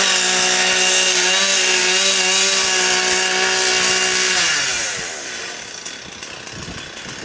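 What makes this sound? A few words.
power saw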